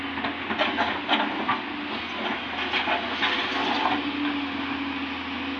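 JCB tracked excavator's diesel engine running steadily, with a string of knocks and scrapes in the first four seconds or so as the bucket works rocks along the ground.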